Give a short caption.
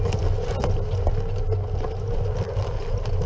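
Overvolt electric mountain bike ridden over a sandy dirt track.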